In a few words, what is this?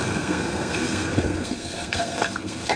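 sink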